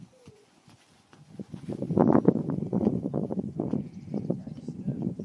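A person's voice talking indistinctly, starting about one and a half seconds in after a mostly quiet start.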